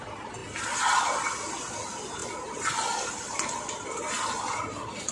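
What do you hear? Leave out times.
Chicken masala sizzling in a kadai after a splash of water, while a spatula scrapes and stirs through it in irregular strokes, during the kosha (fry-down) stage.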